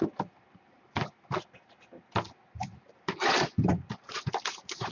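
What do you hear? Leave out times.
A sealed trading-card box and clear plastic wrapping being handled.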